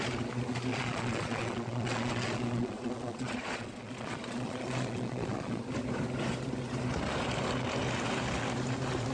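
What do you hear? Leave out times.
Black-backed hornets buzzing in a steady droning hum, with crackling rustles of a plastic bag and leaves as their nest is bagged and cut from the branch.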